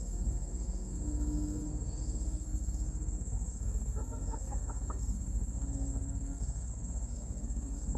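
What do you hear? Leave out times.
Hens clucking now and then.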